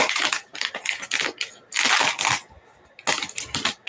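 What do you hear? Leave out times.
The wrapper of a Topps Allen & Ginter baseball card pack being torn open and crinkled by hand. A few light clicks of cards being handled come first.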